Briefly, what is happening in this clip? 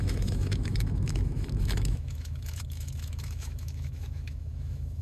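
Moving car's road noise.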